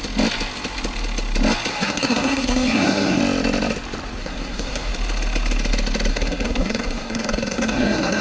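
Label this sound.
dirt bike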